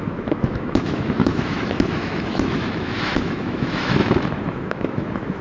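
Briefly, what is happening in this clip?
Fireworks going off all around.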